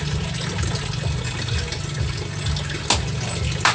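Water splashing and trickling as a fish is cleaned in a basin, with two sharp knocks under a second apart near the end.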